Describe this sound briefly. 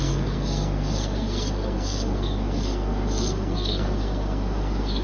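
Small birds chirping, short high chirps repeated irregularly, over a steady low hum.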